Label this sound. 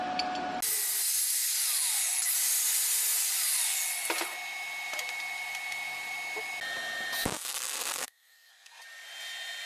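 workshop tools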